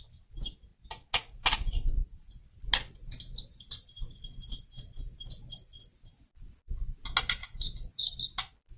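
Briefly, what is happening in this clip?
Irregular small clicks, taps and rustling as the CPU cooler assembly is worked loose from a laptop motherboard by hand.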